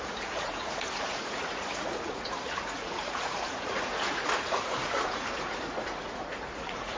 Dog Beach, Sheridan Rd, Evanston, IL, USA - under the rocks
recording under the wave-breaking rocks
5 May 2022, 14:10